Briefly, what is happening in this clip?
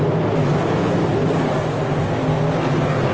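Semi-late model dirt race cars' V8 engines running hard around the dirt oval, loud and steady throughout.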